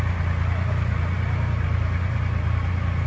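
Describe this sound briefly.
A 2021 Triumph Rocket III GT's 2458cc water-cooled three-cylinder engine idling steadily.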